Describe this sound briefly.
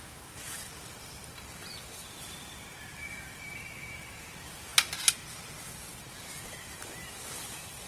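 Dry tinder being broken up and worked in the hands: scattered sharp snaps and crackles.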